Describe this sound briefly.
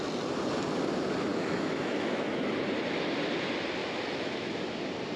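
Ocean surf washing onto the beach, a steady rush of breaking waves that swells and eases as sets come in, with some wind on the microphone.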